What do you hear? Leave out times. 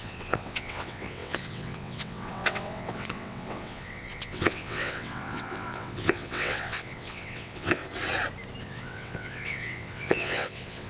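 Cattle mooing several times in long, low calls, over sharp taps of a knife on a wooden cutting board.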